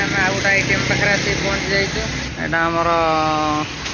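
Men talking beside a road over the steady low rumble of traffic and a running engine; near the end a steady held tone sounds for about a second.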